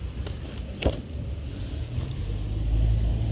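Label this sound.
vehicle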